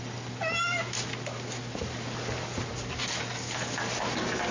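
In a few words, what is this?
kitten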